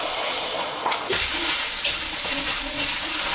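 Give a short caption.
Beaten egg frying in hot oil in a wok, a steady sizzle, with a wooden spatula stirring and knocking against the wok a few times.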